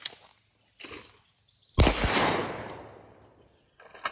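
A single shotgun shot about two seconds in, loud and sharp, with a long echoing tail that dies away over about a second and a half. A few fainter short sharp sounds come before it and one near the end.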